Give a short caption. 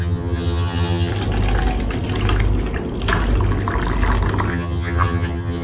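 Hot kadha, a spiced herbal decoction, poured from a steel pan through a steel tea strainer into a steel bowl.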